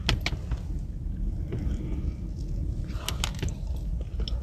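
Mouth chewing a bite of dense shortbread cookie topped with caramel and chocolate: soft, scattered wet clicks, with a small cluster about three seconds in.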